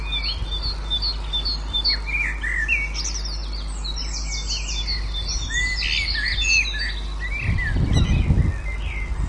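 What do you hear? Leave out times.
Dawn chorus of British garden birds: several birds singing at once, with rapid trills and repeated high notes, over a steady low hum.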